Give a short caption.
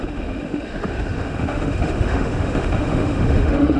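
Mountain bike rolling down a dirt trail.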